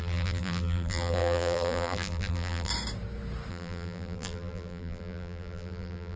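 Plastic resin cups and a small silicone mold being picked up and moved off a work mat: a rustle of about a second, then a single sharp click, with a few faint ticks later, over a low steady hum.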